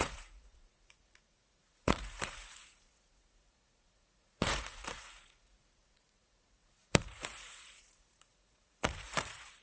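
Water splashing onto a wet, droplet-covered surface in six separate bursts at uneven intervals, each a sharp crack followed by about a second of fading hiss.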